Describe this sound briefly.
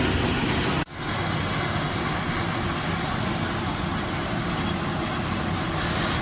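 Puffed rice cereal production line machinery running steadily, a continuous mechanical hum and hiss.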